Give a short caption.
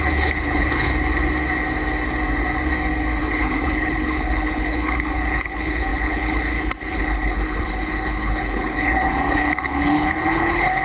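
C5 Corvette Z06's LS6 V8 heard from inside the cabin under hard track driving, its pitch rising and falling several times as the driver accelerates, shifts and brakes. A steady high whine from the transmission and differential coolers runs underneath.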